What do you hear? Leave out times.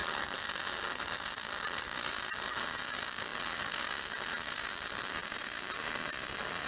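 MIG welding arc crackling and sizzling steadily as one continuous bead is laid on the steel truck chassis.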